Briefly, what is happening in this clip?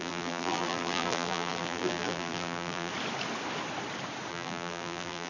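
Shallow water running over rocks, a steady rushing noise that swells at times.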